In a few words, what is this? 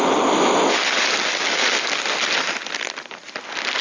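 camping stove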